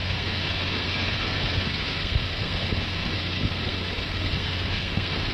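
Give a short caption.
Steady rushing roar of the X-15 rocket plane sliding out its landing on its skids, with a steady low hum and a few faint clicks underneath.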